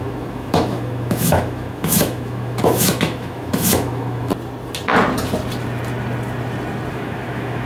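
Kitchen knife slicing raw potatoes thin on a plastic cutting board: about ten quick cuts, each ending in a knock of the blade on the board. The cutting stops about halfway through.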